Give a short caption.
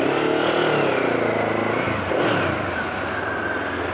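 1999 Honda CB500S parallel-twin engine pulling away.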